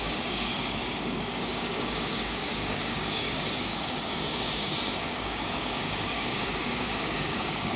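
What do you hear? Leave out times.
Helicopter turbine engine running steadily on the ground: an even rush of noise with a steady high whine and a low hum.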